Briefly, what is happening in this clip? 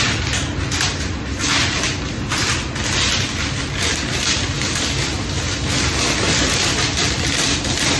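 Black flower-wrapping paper rustling and crinkling in irregular bursts as the sheets are handled and folded.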